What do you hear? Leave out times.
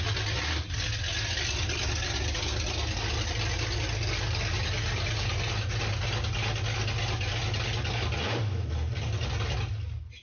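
1970 Dodge Dart's 408 cubic-inch stroker V8 running loud through open Doug's headers with no mufflers fitted.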